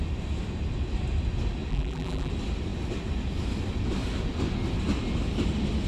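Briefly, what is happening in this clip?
Freight train of covered hopper cars rolling past, its steel wheels on the rails making a steady low rumble with clickety-clack.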